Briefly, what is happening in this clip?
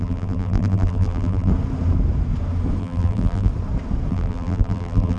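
Wind buffeting the microphone of a camera on a moving racing bicycle in a pack of road cyclists: a steady low rumble, with a few faint ticks.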